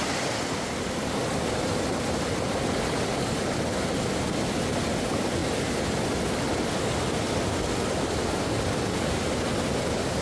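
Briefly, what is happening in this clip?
Steady, loud rushing of water.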